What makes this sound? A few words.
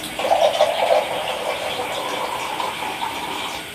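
water tap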